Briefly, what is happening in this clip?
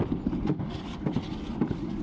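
Alpine slide sled running fast down its trough, the sled's contact with the track making a continuous rumble.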